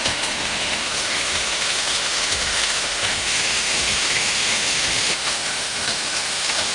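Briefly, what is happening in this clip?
Thin slices of pork sizzling in hot oil in a frying pan, the sizzle starting as the first slices go in and carrying on steadily as the meat browns. A few sharp clicks of metal tongs against the pan as the slices are placed and turned.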